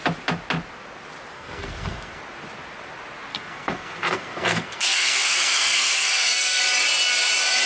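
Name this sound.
power saw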